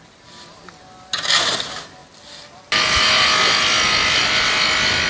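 A small motor-driven machine runs with a steady whirring buzz that starts suddenly about three seconds in and holds at one level. Before it comes a brief burst of noise.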